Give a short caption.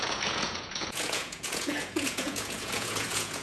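Crinkly plastic snack bag being handled and pulled open, a dense, irregular run of crackles and rustles.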